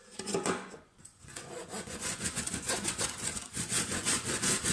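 Bahco handsaw starting a 45-degree cut into a laminate-faced chipboard board, the blade guided against a set square. A few light knocks as the saw is set on the edge, then quick short back-and-forth strokes from about two seconds in, getting faster and louder toward the end.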